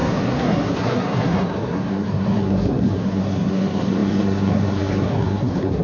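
Troy-Bilt TB360 walk-behind lawn mower's small engine running steadily as it is pushed through the grass, with wind noise on the microphone.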